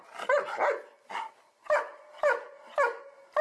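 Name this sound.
dog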